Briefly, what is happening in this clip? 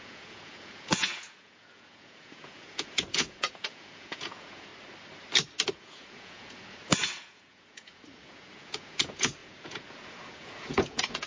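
Citadel TRAKR .22 LR bolt-action rifle being fired.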